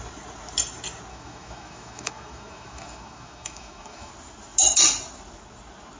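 A few faint clicks, then a brief loud rustling scrape in two quick peaks about four and a half seconds in: handling noise as the phone brushes against dresses hanging close on a clothes rack.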